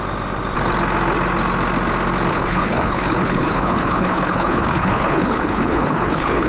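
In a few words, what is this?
tractor engine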